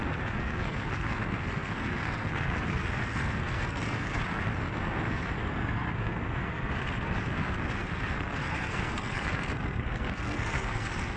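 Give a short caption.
Steady rushing noise of wind and water against a small boat under way, with a low engine drone underneath.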